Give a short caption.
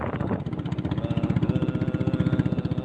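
Small wooden fishing boat's engine running steadily under way, with a fast, even pulse.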